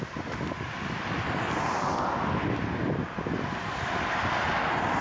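Car driving past on the road: its tyre and engine noise swells as it approaches, loudest near the end and falling away just after. Wind rumbles on the microphone underneath.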